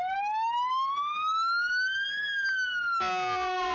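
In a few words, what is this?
fire engine siren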